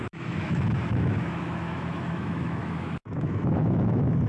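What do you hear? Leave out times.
Motorbike riding at speed on a highway: the engine runs steadily while wind rushes over the microphone.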